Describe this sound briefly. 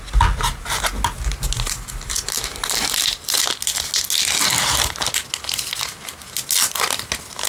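Foil booster pack wrapper crinkling and tearing open in two bouts of loud rustling, with quieter handling of cards between.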